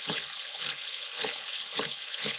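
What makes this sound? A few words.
knife chopping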